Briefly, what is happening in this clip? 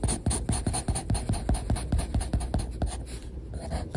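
Orange colored pencil shading on sketchbook paper: quick, repeated back-and-forth strokes of the pencil lead on the page.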